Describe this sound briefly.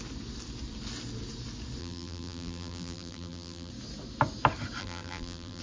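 Disposable plastic gloves rustling and dried laver crackling as gimbap is rolled by hand on a bamboo mat, with scattered small taps and clicks.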